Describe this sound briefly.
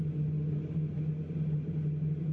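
Inside the passenger cabin of an Embraer EMB 120 Brasilia on approach, its turboprop engines and propellers drone loudly and steadily, with a strong low hum.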